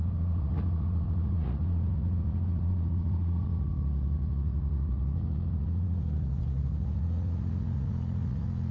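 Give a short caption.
Chevrolet Corvair's air-cooled flat-six engine heard from inside the cabin while driving, its revs rising and falling as it pulls away and changes speed.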